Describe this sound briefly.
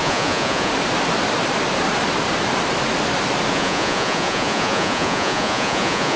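A swollen, silt-laden river in flood rushing past: a steady, unbroken wash of water noise with no let-up.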